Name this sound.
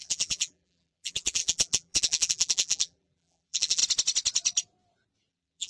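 sparrow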